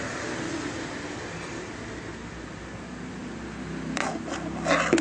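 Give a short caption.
Steady background rumble.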